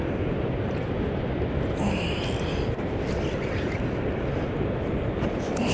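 Steady roar of water pouring through an open dam spillway, a continuous rushing noise with no change in level.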